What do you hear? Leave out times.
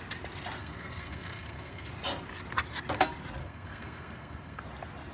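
Drink vending machine in use.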